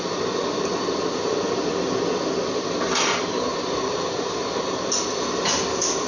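A plate knocks sharply against an aluminium cooking pot about three seconds in, followed by a few lighter clicks of kitchenware, over a steady hiss from the pot on the stove.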